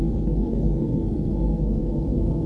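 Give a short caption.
A steady low hum made up of several steady tones over a rumble.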